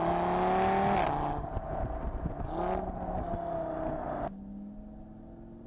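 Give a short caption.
A 2017 Audi TT RS's turbocharged five-cylinder engine pulling hard through its sports exhaust, its pitch climbing.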